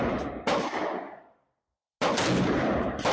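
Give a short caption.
AR-15 rifle fired semi-automatically, one aimed shot at a time.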